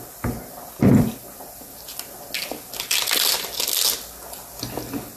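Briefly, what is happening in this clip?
Close-up eating sounds: crunching and chewing on crisp lettuce with grilled chicken and papaya salad.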